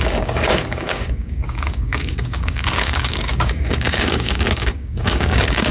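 Blue anti-static plastic bag crinkling and rustling as it is lifted from a cardboard box and a small display panel is slid out of it, with scattered light clicks. The crinkling gets busier in the second half.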